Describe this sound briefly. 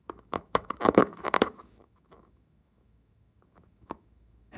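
A rubber balloon filled with slime is handled and squeezed.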